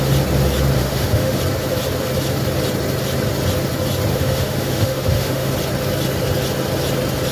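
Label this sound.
engine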